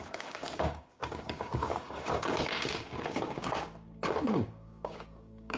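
Cardboard packaging being handled by hand: a quick run of rustles, knocks and scrapes as items are lifted out of the inner tray, with a short falling scrape a little after four seconds, then quieter.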